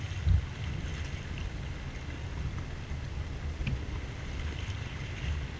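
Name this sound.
sailboat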